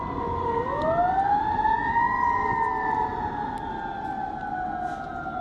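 Fire truck siren wailing. Its pitch sags, winds up again about a second in, then slowly falls away, over a rumble of street traffic.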